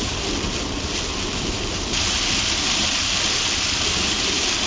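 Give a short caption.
Heavy rain on a car driving along a wet highway: a steady rushing hiss of rain and tyre spray over a low road rumble.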